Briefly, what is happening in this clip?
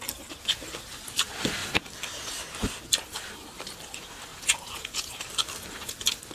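Two people eating rice and curry with their hands: chewing and lip-smacking, with fingers squishing and scraping rice on the plates. A steady stream of irregular wet clicks and smacks.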